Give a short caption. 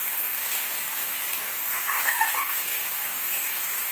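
Heavy rain falling steadily, an even hiss of downpour.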